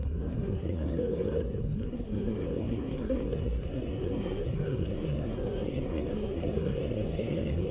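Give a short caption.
BMW 1 Series M Coupe's twin-turbo 3.0-litre inline-six pulling hard under load, held mostly in third gear. Heard from inside the cabin, its pitch rises and falls gently through the corners, with a few brief dips in level, over steady tyre and wind noise.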